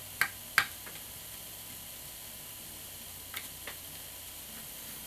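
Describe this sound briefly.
A few small, sharp clicks and ticks of small screws and a precision screwdriver being handled against a plastic action-camera body.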